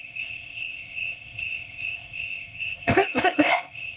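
Crickets chirping in a steady pulsing rhythm, two or three chirps a second, over a low steady hum. About three seconds in, a short loud vocal sound cuts across it.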